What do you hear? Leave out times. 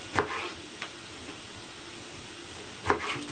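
Chef's knife slicing tomatoes on a wooden cutting board.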